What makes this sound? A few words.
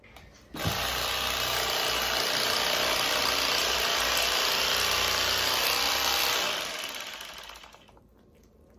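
electric fillet knife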